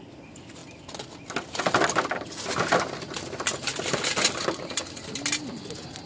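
Hot charcoal pouring out of a homemade coffee-can charcoal chimney onto the grill, a dense clatter of coals tumbling and knocking against the tin can and grate. It starts about a second in and dies away about five seconds in.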